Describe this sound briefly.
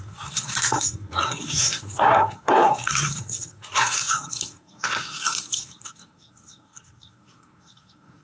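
A hand squishing and tossing cut vegetable strips with gram flour and spices in a plastic bowl to make pakora batter.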